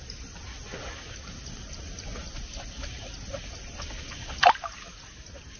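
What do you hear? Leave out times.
River water lapping and trickling against a wooden boat, with faint scattered ticks.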